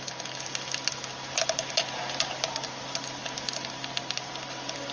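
Microfiber cloth rubbing over a glass screen protector on a phone, with a faint patter of small clicks and a few sharper clicks about two seconds in.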